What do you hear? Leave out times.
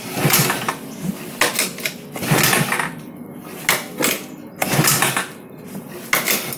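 Scooter kick-starter being cranked over and over.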